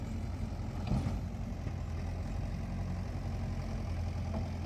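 Mahindra 585 tractor's diesel engine running steadily while it powers the hydraulic tipper of a raised trolley dumping soil, with a single thump about half a second in.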